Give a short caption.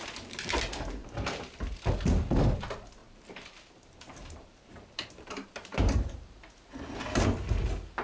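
Wooden knocks, thuds and scrapes of an old wooden window sash being handled on a wooden workbench, lifted upright and set back down. The knocks come irregularly.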